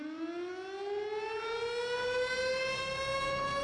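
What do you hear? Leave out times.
Siren winding up: a single wailing tone that rises slowly and steadily in pitch and grows louder.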